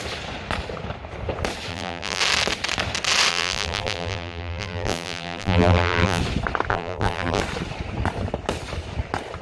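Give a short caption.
Aerial fireworks going off: a steady run of sharp bangs and pops.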